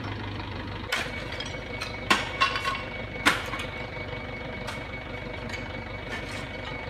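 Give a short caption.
Forklift engine running while its forks, fitted with a makeshift steel-plate scoop, push into dirt and scrap debris.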